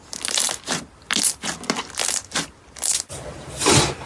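Fingers pressing and poking slime: a run of short crackling squishes, about two a second. Near the end comes a louder crunch as fingers break into the dried, crisp crust of an iceberg slime.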